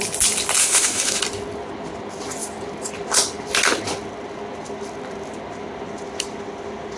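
Small plastic slime container being handled and its lid popped off: a run of light clicks and crinkles in the first second and a half, then two sharp plastic clicks around three and a half seconds in. A faint steady hum runs underneath.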